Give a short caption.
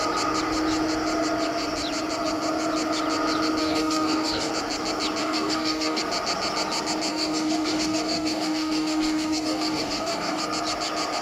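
Insects buzzing in a fast, steady, high-pitched pulse, over a faint low hum from an Airbus A330-200's jet engines as it slows on the runway.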